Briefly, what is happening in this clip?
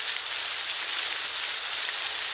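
Beef pieces sizzling in hot oil in a wok, stirred and scraped with a metal spatula, with scattered light clicks of the spatula against the pan over the steady hiss.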